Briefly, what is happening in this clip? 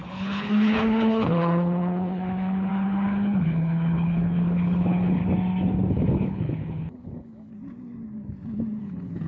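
Rally cars at full throttle on a gravel stage, the engine note climbing and dropping in steps as the driver shifts up through the gears.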